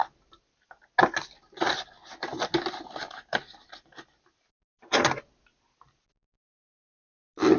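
Paper banknotes being handled and counted: short, scattered crinkles and rustles of the bills, a still gap of about two seconds, then a louder rustle and a sharp click near the end.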